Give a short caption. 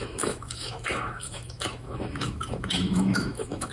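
Close-up chewing of a lettuce leaf wrapped around grilled chicken: many small crisp crunches and wet mouth clicks.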